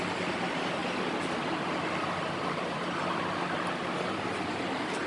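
Idling vehicle engines and traffic at a fuel station forecourt: a steady low engine hum under a constant rush of noise.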